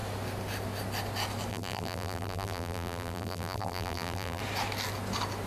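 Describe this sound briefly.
Kitchen knife slicing lengthwise through the skin of a green horn pepper on a wooden cutting board: faint crisp scratching and crackling with scattered small clicks, over a steady low hum.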